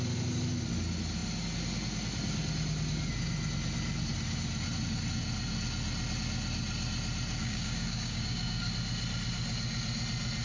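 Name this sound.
car engine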